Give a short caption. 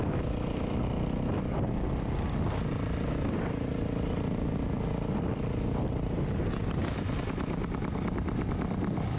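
Motorcycle engine running while being ridden, its pitch shifting up and down with the throttle over a steady rushing noise.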